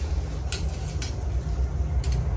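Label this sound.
rooster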